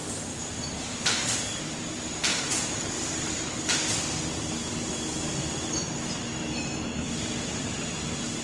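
YSRB 4+2-colour flexo label printing press running with a steady mechanical hum from its rollers and drive. A few short sharp noises break through in the first four seconds.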